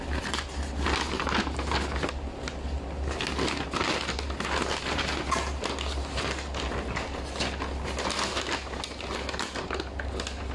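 A large folded paper instruction leaflet being opened out and handled, its sheets crinkling and rustling irregularly.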